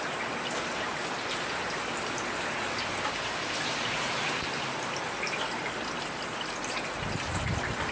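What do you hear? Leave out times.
Heavy rain falling steadily: a dense, even hiss with scattered taps of single drops.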